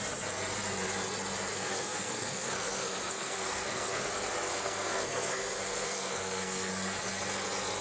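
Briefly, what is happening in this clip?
Gypsum plaster spraying machine running steadily: a constant motor hum under the dense hiss of plaster and air blowing from the spray gun onto the wall.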